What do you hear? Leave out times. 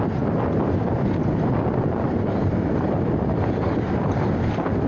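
Steady wind noise buffeting the microphone, with the low rumble of a vehicle in motion underneath.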